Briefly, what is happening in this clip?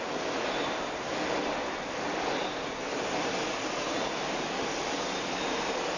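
Steady, even mechanical noise of workshop machinery.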